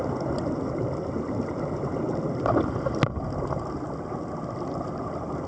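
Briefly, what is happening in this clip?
Underwater noise picked up by a submerged camera.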